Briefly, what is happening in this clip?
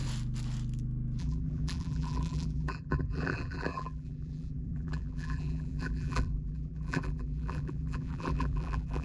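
Rock scraping and crunching over a steady tractor engine running nearby.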